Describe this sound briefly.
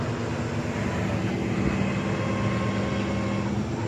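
Flatbed tow truck running with a steady hum and whine while a car is loaded onto its bed.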